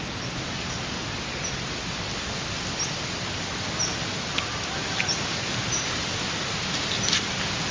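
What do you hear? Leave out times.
Steady outdoor background hiss.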